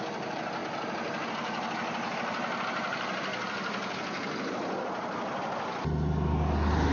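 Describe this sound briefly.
A heavy truck passing on the highway.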